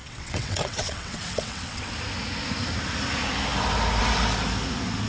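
A passing vehicle: a steady engine and road rumble that builds to a peak about three and a half seconds in, then eases off. There are a few faint clicks, one about half a second in and one near the end.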